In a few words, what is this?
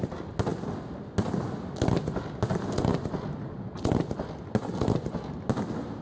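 fireworks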